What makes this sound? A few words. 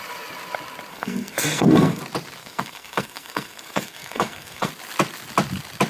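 circular saw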